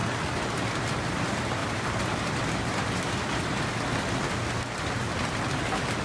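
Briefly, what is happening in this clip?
Heavy rain falling steadily on open water, a dense, even hiss of countless drops hitting the surface.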